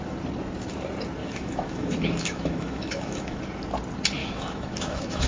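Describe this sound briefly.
Close-up eating sounds: fingers squishing and mixing rice with dal on a steel plate, with wet mouth clicks and chewing coming as short, scattered sounds.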